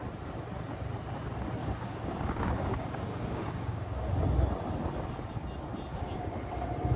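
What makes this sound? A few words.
motorcycle engine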